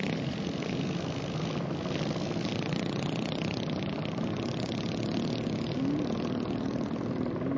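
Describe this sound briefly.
Continuous din of off-road trucks and other vehicles' engines as they drive past, the engine pitch wavering up and down throughout.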